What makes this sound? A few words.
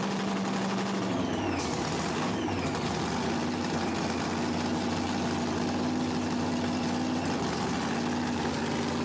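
race car engine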